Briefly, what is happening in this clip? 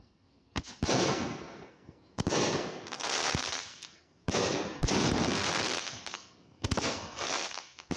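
Eight firework artillery shells tied together going off in quick succession.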